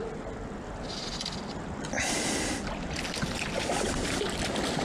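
Creek water running steadily, with a sudden loud splash about two seconds in and scattered light ticks and taps after it.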